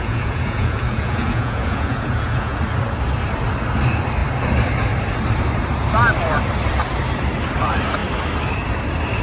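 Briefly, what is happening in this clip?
Double-stack intermodal freight train rolling past: steady noise of steel wheels on rail over a constant low rumble, with faint short higher sounds coming and going over it.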